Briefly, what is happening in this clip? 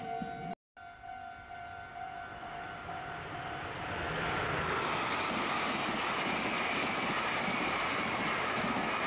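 Electric commuter trains passing a level crossing.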